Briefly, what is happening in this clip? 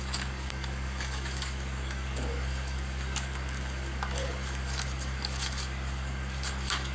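Small white cardboard box being handled and opened by hand.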